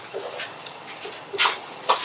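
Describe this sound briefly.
A newborn macaque and its mother making irregular short squeaks and clicks.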